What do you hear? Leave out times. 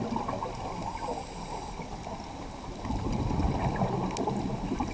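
Scuba diver breathing through a regulator underwater.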